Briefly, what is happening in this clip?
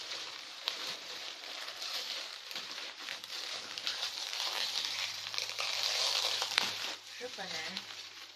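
Plastic courier bag and plastic packaging crinkling and rustling as they are pulled open and handled, in long uneven rustles that swell and fade. A faint steady low hum runs underneath.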